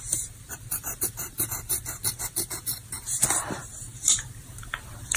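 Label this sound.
pencil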